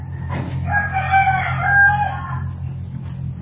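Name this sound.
rooster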